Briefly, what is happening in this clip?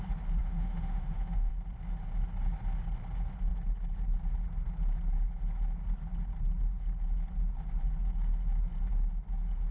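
A 2013 Toyota FJ Cruiser driving steadily on a snow-covered road, recorded from a camera mounted on the outside of the vehicle. Wind rumbling on the microphone covers the engine's running and the tyres on the packed snow, with a faint steady tone throughout.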